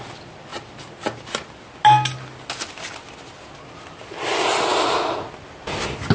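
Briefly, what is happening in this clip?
Plastic trigger spray bottle being pumped again and again, its trigger clicking, with only three short hisses of spray: the nozzle is partly clogged.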